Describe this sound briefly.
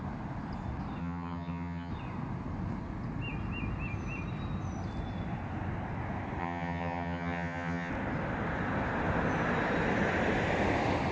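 Cars passing on a road, their tyre and engine noise swelling and fading.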